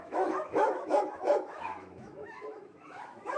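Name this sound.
dog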